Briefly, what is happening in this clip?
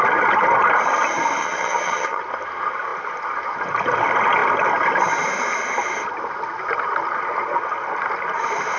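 Scuba regulator breathing underwater.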